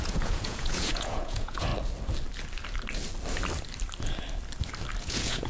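A hand squishing raw chicken pieces through a gooey, watery egg-and-spice marinade in a glass bowl, in irregular short squishes.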